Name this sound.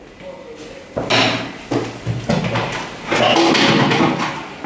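handling noise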